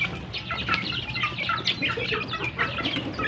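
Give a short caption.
A flock of native chickens with young chicks feeding: a steady stream of short, high chick peeps.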